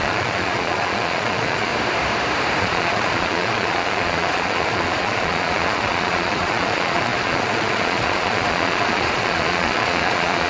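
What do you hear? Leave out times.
A steady, even rushing noise that does not change.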